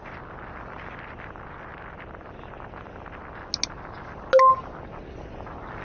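Two quick sharp ticks about three and a half seconds in, then a loud short clink that rings briefly at a clear pitch, over a faint steady background.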